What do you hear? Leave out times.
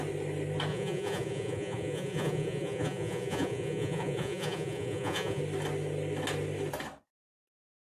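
Candy front-loading washing machine turning its drum: a steady motor hum with soft clicks and knocks from the wet laundry tumbling.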